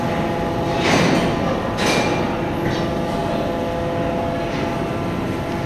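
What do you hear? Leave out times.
Rotary wagon tippler machinery in a coal-handling plant, running with a steady industrial hum made of several held tones.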